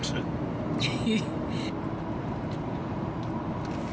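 Steady road and engine noise inside the cabin of a moving vehicle, with a brief voice sound about a second in.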